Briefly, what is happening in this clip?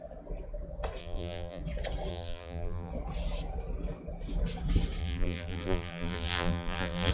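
Stiff glossy photo prints sliding and rubbing against each other as they are shuffled and fanned out by hand.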